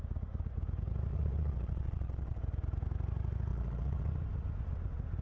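Harley-Davidson Iron 883's air-cooled V-twin running while riding, with a fast uneven pulse. It gets louder about a second in under more throttle and eases back near the end.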